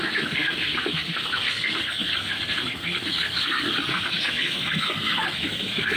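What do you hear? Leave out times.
A large flock of Sonali chickens clucking and chattering, many short calls overlapping in a continuous din.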